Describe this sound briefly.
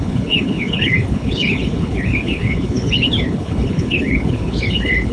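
Many small birds chirping continuously in short, quick calls over a low steady background rumble, with a few sharp clicks.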